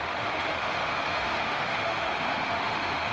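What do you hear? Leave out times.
2008 International 4400 truck's diesel engine idling steadily.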